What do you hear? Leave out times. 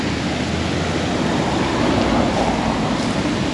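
Steady rush of flowing water from a stream spilling over a small weir or sluice, an even noise without breaks.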